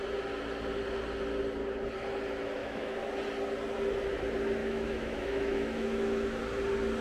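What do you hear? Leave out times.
City buses idling at a stop.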